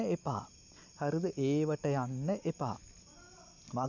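A man narrating in Sinhala, in two phrases with short pauses between them, over a steady high-pitched buzz in the background.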